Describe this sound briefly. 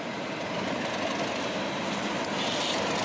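Two Class 37 diesel locomotives, each with an English Electric V12 engine, running past close by with their engines working.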